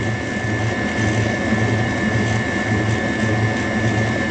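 Electric stand mixer running steadily with its flat beater working through soft pizza dough: a motor hum with a high whine, pulsing about twice a second as the beater goes round.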